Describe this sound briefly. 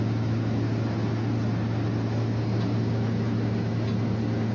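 Steady drone of the aircraft's engines and rushing air, heard from inside the cockpit on final approach. It is a low hum with a few fainter higher tones over a wash of noise, and it does not change.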